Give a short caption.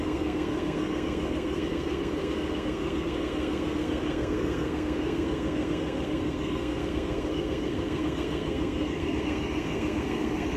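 MÁV-START passenger train moving slowly alongside the platform.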